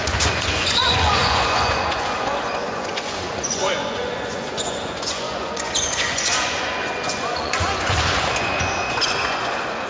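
Fencers' footwork thudding and stamping on the sports-hall floor, with sharp clicks of blades meeting, in a large hall. The heaviest thuds come in two spells: early and again near the end.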